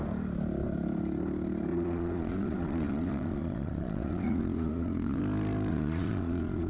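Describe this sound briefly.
Dirt bike engine running hard under load while riding through soft sand. Its pitch rises and falls repeatedly as the throttle is worked.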